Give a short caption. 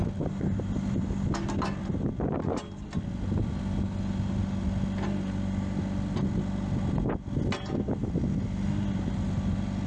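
Volvo ECR38 compact excavator's turbo diesel engine running steadily.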